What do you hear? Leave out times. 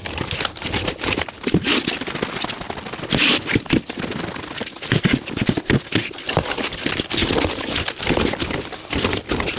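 A heavy, liquid-filled 5-gallon plastic pail rolled and tipped about on a concrete floor to mix its contents, giving irregular knocks, thuds and scrapes throughout.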